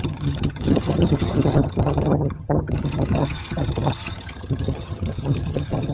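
Sailboat winch ratcheting in irregular clicks as its handle is cranked, with wind on the microphone.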